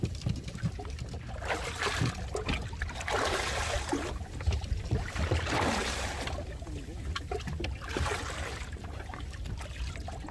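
Water sloshing and lapping at the surface beside a small boat, swelling and fading every couple of seconds.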